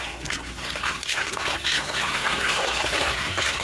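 Bare hands digging and scooping through wet mud and shallow muddy water: irregular squelches and small splashes.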